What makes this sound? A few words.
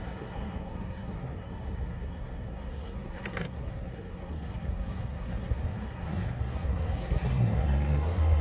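car cabin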